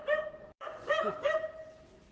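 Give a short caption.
Dogs barking repeatedly, a rapid series of short barks, raised at a costumed visitor at the house.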